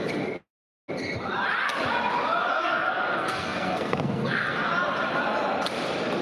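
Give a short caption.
Badminton play in a large indoor hall: sharp hits of rackets on the shuttlecock and thuds of players' feet on the court, over continuous crowd voices and calls.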